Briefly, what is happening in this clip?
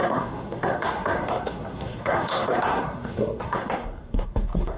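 Table tennis ball in a rally, clicking in quick alternation off the rubber-faced paddles and the table, each hit echoing in the hall.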